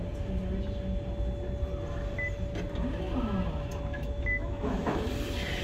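Short high beeps from a multifunction copier's touchscreen as its keys are pressed, three times a couple of seconds apart, over a steady hum.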